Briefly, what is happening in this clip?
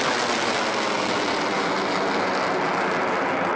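Antares rocket's first-stage engines, two kerosene-fuelled AJ26s, heard during the ascent just after liftoff.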